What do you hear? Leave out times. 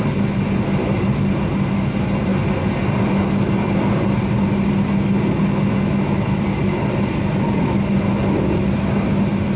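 KA Maharani passenger train running, a steady rumble with a constant hum and a few faint knocks.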